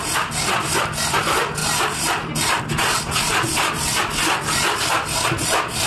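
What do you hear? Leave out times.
Scraping and rubbing on the rubber patch over a cut in a tyre sidewall during a repair.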